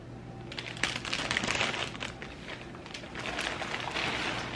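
Clear plastic flower sleeve crinkling as a bouquet is handled, in two spells of rustling: the first begins about a second in, the second near the end.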